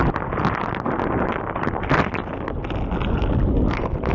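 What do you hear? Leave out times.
Rushing waterfall whitewater heard from a camera tumbling through it and lodged in a rock crevice: a dense, muffled churning with little treble, broken by many sharp knocks as the camera strikes rock.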